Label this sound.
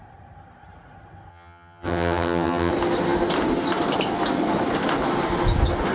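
street ambience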